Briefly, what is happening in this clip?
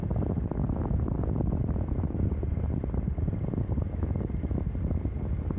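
Wind buffeting the microphone over the low, steady engine rumble of passing cargo ships.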